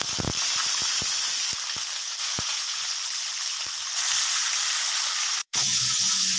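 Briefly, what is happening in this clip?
Small tamban sardines frying in hot oil in a wok.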